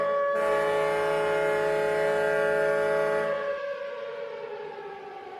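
Portland Winterhawks' arena goal horn sounding one long, loud chord. About three and a half seconds in, its pitch slides down as the horn winds down.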